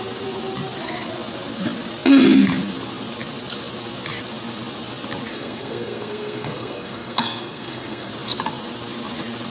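A person clears their throat with a short cough about two seconds in, the loudest sound here. A few light clicks of a metal fork against a bowl follow while eating noodles.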